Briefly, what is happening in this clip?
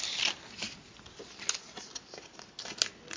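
Trading cards and foil pack wrappers being handled: crinkling and tearing of wrapper.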